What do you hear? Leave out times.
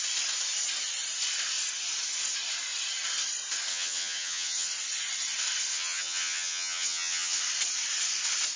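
CNC laser cutting machine cutting sheet metal: a steady high hiss of assist gas jetting from the cutting head. It gets a little louder.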